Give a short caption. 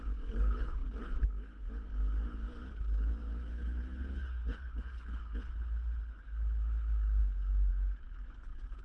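Dirt bike engine revving up and easing off while riding rough single-track, with scattered knocks and clatter from the bike over the ground. Heavy wind rumble covers the microphone.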